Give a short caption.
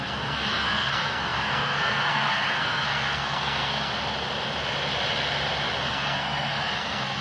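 Swedish Air Force C-130 Hercules's four Allison T56 turboprops on the landing roll.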